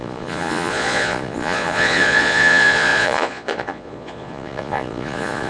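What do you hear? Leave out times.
Cordless drill driving a wood screw into pine framing.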